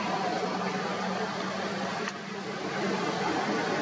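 Steady rushing background noise with a low, even hum, broken once by a single sharp click a little over two seconds in.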